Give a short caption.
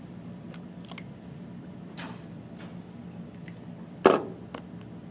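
Handling noise of a small plastic test tube and reagent dropper bottle: a few light clicks.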